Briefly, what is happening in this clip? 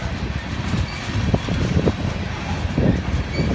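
Rock-loaded freight cars of a CSX train rolling past: a steady heavy rumble of steel wheels on rail.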